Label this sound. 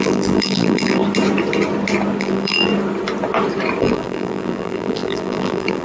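chopsticks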